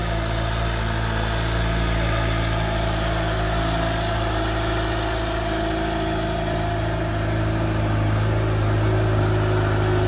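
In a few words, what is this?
motorcycle engine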